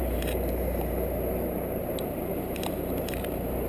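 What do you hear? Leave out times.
Sportfishing boat's engine idling with a steady low rumble, with a few faint clicks.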